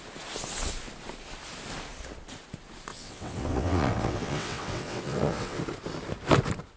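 Sleeping-bag fabric rustling and being handled, then boots crunching through snow, with a short sharp thump near the end as the bag is set down on a sled.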